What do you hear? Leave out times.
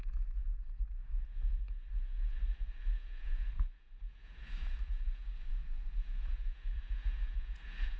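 Downhill mountain bike ridden fast over a dirt and gravel trail, heard from a helmet camera: heavy wind buffeting on the microphone.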